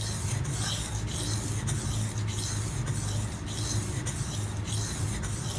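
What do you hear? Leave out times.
Steel knife blade rubbed back and forth across a sharpening water stone in a quick, even rhythm of strokes, grinding the edge bevel.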